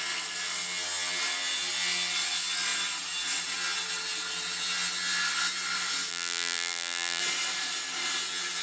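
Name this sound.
power tool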